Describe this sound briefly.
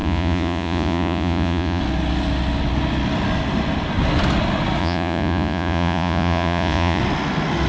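Volvo ECR88D compact excavator at work, its Volvo D2.6H diesel engine running steadily with small shifts in pitch. Five or so short, sharp sounds from the machine are scattered through it.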